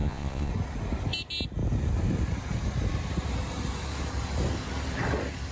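Wind buffeting the microphone over the engine and road noise of riding along on a motorbike or scooter among other scooters. A brief high-pitched sound cuts in about a second in.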